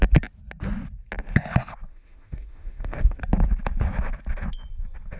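Water splashing and sloshing around a kayak, with repeated sharp knocks and bumps. A steady low wind rumble sits on the microphone throughout.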